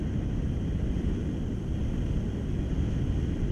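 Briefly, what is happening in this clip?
Wind buffeting the camera microphone from the airflow of a paraglider in flight.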